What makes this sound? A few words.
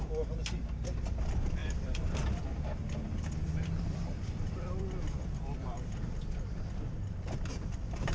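fire engine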